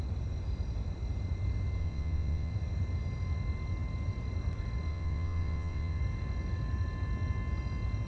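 Steady low rumble with faint, thin high-pitched tones held over it.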